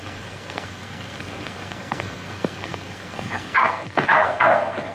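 A dog barking, a quick run of about four loud barks starting about three and a half seconds in, over faint old film-soundtrack hiss.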